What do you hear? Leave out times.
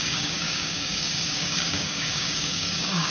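Kitchen faucet running steadily as hands are washed under it, rinsing off raw chicken.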